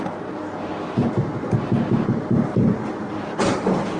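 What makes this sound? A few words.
cordless drill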